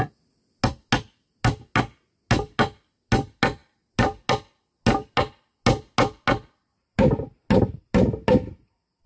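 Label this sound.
chopping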